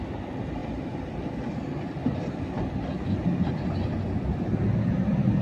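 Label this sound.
vehicle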